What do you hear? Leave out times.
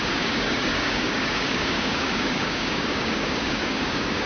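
Freight train of loaded open coal wagons rolling past.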